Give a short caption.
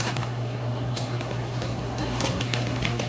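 Crackling of potato chips being eaten: crunchy chewing and the chip bag crinkling, in a cluster of sharp crackles early on and a few scattered ones later, over a steady low hum.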